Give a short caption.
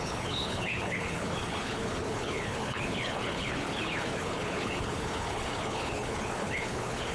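Outdoor ambience: a steady background hiss with birds chirping now and then, including two runs of quick, falling chirps.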